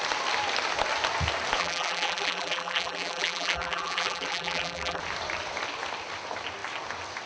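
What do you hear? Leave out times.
Large audience of schoolchildren and adults applauding.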